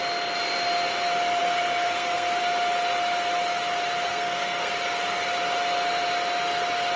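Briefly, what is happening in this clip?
Shark Rocket stick vacuum's motor switched on and running at full speed with a very high-pitched whine over a loud rush of air, measured at 86 decibels.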